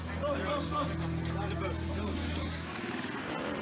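V-twin motorcycle engine running with a steady low hum that gives way to a fast pulsing beat about three seconds in. Voices can be heard over it at the start.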